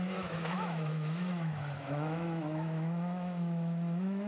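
Rally car engine at full throttle as the car passes close by and pulls away up the stage. The engine note drops at a gear change about two seconds in, then climbs steadily again toward the end.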